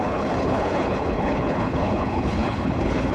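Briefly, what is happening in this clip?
Running sound aboard a KiHa 47 diesel railcar under way: a steady diesel engine drone mixed with wheel and rail noise. Wheels knock over rail joints now and then.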